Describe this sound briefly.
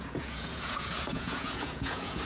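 Cardboard mailer box being opened by hand, with the rustle of its crinkle-cut paper shred filler and a few sharp clicks and knocks from the box.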